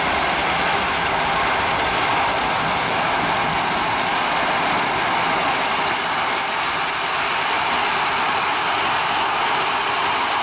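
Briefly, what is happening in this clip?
Airbus A320-family airliner's jet engines at takeoff thrust during the takeoff roll: a loud, steady rushing noise with a thin high whine above it.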